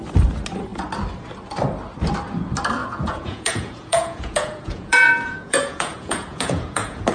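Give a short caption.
Golf ball clicking and knocking against hard surfaces in a quick, uneven run of sharp ticks.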